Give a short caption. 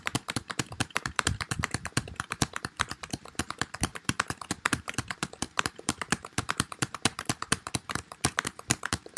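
Rapid, continuous typing on a computer keyboard, a dense run of keystroke clicks as random gibberish is typed.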